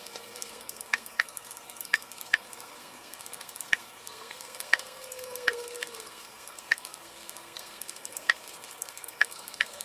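About a dozen faint, irregularly spaced clicks as the selection is stepped letter by letter across the Apple TV's on-screen search keyboard with the remote.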